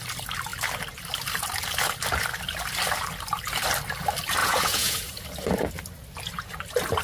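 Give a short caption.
Water trickling and splashing, with many scattered clicks and knocks.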